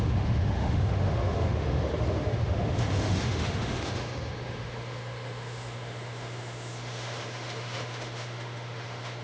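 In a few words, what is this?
slide projector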